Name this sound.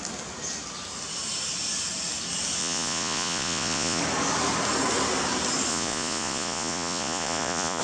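engine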